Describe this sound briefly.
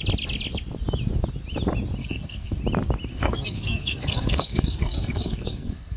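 Small songbirds chirping and trilling, many short high calls and quick trills overlapping, over a steady low rumble.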